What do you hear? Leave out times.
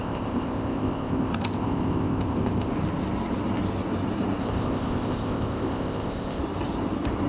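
A whiteboard eraser rubbing across a whiteboard.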